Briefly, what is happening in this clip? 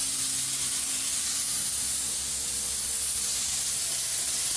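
Air-fed gravity-cup paint spray gun hissing as it sprays paint onto a steel panel.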